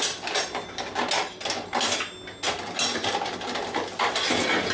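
Rummaging in a kitchen drawer full of pans and utensils: metal pieces clattering and clinking in a string of short knocks, with a crisp bag crinkling.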